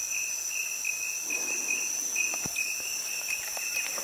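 Forest insect chorus: one insect gives a steady high-pitched shrill while another chirps in short repeated pulses. A few faint clicks and a brief rustle sound over it.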